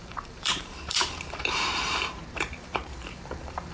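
Close-miked mouth sounds of biting into and chewing a small soft pastry: two sharp clicks about half a second apart near the start, then a short stretch of chewing noise around the middle, and faint mouth clicks after it.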